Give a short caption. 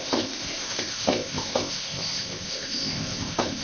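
Chopped ginger, garlic and sliced onion sizzling in hot oil in a metal wok, with a ladle scraping and clicking against the pan as it is stirred.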